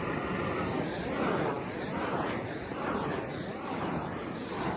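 Fireworks going off close by, giving a loud, continuous rushing hiss.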